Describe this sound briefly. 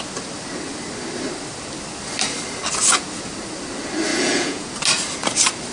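Yu-Gi-Oh! trading cards being flipped through by hand: scattered short scrapes and flicks of card sliding against card.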